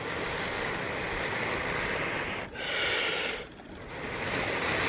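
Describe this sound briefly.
A person blowing long, steady breaths onto a smouldering cedar-bark tinder nest lit with a char cloth ember, to bring it to flame.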